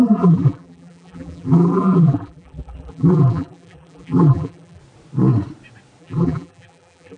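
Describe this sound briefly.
Male lion roaring.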